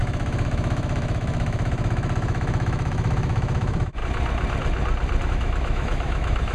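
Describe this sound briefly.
Tractor engines running steadily as tractors pass close by.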